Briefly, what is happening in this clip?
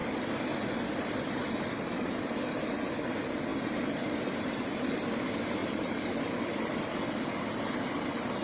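Bell 407 helicopter running on the pad with its main rotor turning, a steady, even turbine-and-rotor sound that does not build or change, not yet lifting off.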